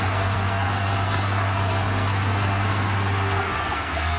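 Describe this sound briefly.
Komatsu crawler bulldozer's diesel engine running steadily as the dozer pushes dirt and rock. Its low drone shifts in pitch a few times.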